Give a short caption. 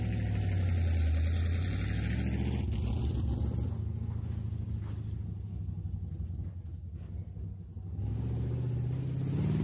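Squarebody Chevy pickup's engine revving hard, its pitch climbing and falling again and again, as the truck does burnouts and doughnuts on grass.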